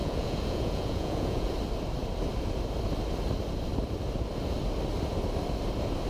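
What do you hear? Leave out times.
Steady, loud wind rush over the microphone at highway speed, with a 2006 Suzuki DR650SE's single-cylinder four-stroke engine running at a steady cruise underneath.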